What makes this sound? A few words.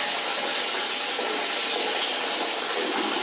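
pouring water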